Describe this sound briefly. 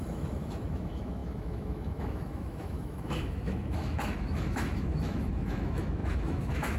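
New York City Subway R62A train rumbling as it comes into the station and stands.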